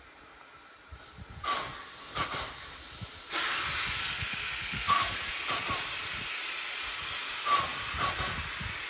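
Small steam tank locomotive getting under way, with slow, unevenly spaced exhaust chuffs from the chimney. About three and a half seconds in, a steady hiss of steam from the open cylinder drain cocks starts and continues under the chuffs.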